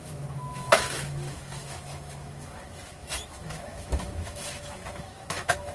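Scattered clicks and knocks of small objects being handled and set down, the loudest a sharp click about a second in.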